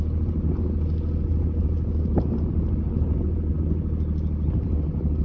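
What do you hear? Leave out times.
A vehicle engine running steadily at low speed, following the flock at walking pace.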